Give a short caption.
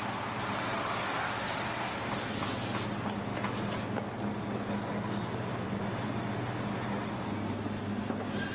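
Steady low mechanical hum with a few light knocks and clicks.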